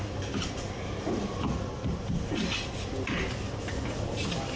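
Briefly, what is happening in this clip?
Scattered light knocks and clicks of kitchen work during gözleme making.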